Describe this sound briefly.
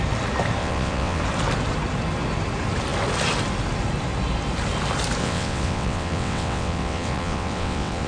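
A child swimming on her back in a pool: a splash as she pushes off from the wall.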